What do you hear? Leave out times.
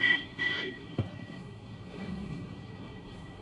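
Vehicle horn honks.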